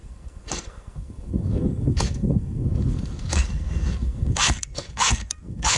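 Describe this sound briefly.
Airsoft gun shots.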